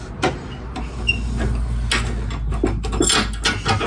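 Scattered knocks and metallic clicks as an old steel panel radiator is handled and shifted on its wall brackets, with the loudest clatter about three seconds in. A steady low hum runs underneath.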